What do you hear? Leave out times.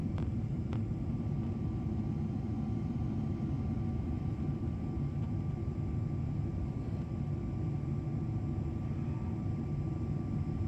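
Airliner cabin noise in flight: the steady, unbroken rumble of engines and rushing air heard from a seat by the wing, with a faint steady whine on top.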